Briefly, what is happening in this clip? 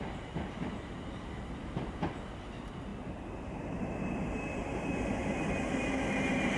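London Northwestern Railway electric multiple unit, a Class 350 Desiro, running into the platform. Wheels rumble and clatter under a high steady whine from its traction equipment.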